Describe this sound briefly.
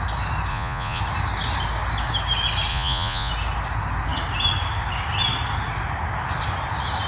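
Small birds chirping and twittering in scattered bursts, faint, over a steady low hiss.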